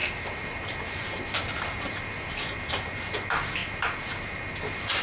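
Chalk and a ruler tapping and knocking against a chalkboard as points are marked, about six short, sharp clicks spread over a few seconds.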